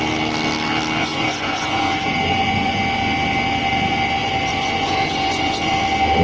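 Spindle moulder running at speed with a steady high whine, its cutter shaping the edge of a wooden panel fed by hand along the guide bearing.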